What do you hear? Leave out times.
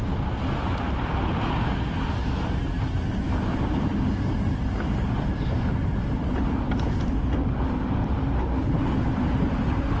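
Wind buffeting a bike-mounted GoPro Hero 10's microphone as a fat bike rolls fast down groomed snow at about 20 mph, with the fat tyres' rolling noise underneath.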